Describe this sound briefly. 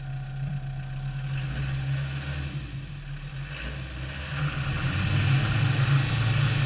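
Land Rover Defender 90's engine running under changing throttle while driving in snow, its pitch rising and falling.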